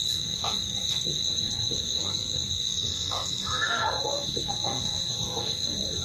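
Steady, high-pitched trill of crickets, with faint scratches of a marker writing on a whiteboard.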